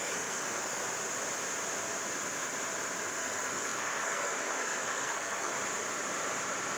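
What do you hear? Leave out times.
Large water-cooled diamond circular saw blade cutting through a granite block: a steady rushing, grinding noise of the blade and its spraying coolant water.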